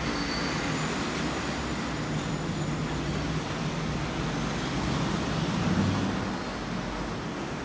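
Steady road-traffic noise, a low rumble under a broad hiss, swelling a little about five and a half seconds in.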